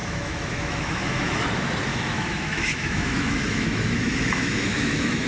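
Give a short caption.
City buses and heavy road traffic passing close by.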